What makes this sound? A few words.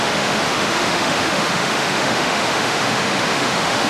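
water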